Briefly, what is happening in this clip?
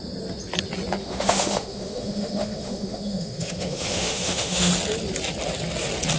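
A rabbit tearing and chewing fresh dandelion leaves, with leafy rustling and crunching.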